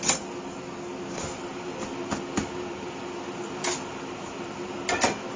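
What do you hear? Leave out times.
A large mass of bread dough being folded over and pressed by hand on a floured steel table, giving irregular soft slaps and thuds. Under it runs a steady hum from bakery equipment.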